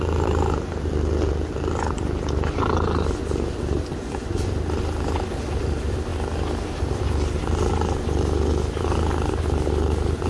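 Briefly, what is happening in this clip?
Domestic cat purring steadily while being stroked.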